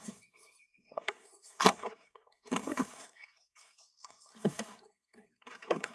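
A series of separate knocks and clatters, about six of them roughly a second apart, the loudest about one and a half seconds in.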